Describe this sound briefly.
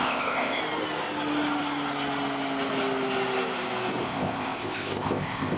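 Airport crash tender's engine and fire pump running hard as the boom nozzle sprays water, with a steady low hum.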